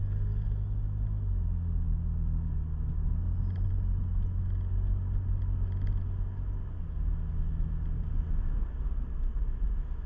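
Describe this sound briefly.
A car's engine and road rumble heard from inside the cabin through a dashcam microphone.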